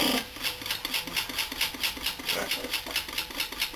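Bulkon refrigerant compressor, run dry without oil, stops abruptly about a third of a second in as it seizes. A rapid, even clicking follows, about five clicks a second.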